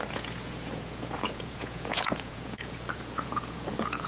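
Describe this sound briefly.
Close-up open-mouthed chewing of sticky Swedish gummy candy: a steady run of wet, irregular clicking and smacking mouth sounds as the candy sticks to the teeth.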